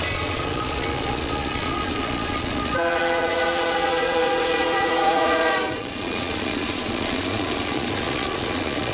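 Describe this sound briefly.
Canadian Pacific double-stack intermodal freight train passing with a steady rumble and clatter of wheels.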